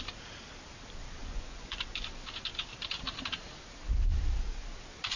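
Typing on a computer keyboard: a few keystrokes at the start, then a quick run of them about two seconds in. A low thump comes about four seconds in, and a single sharp click near the end.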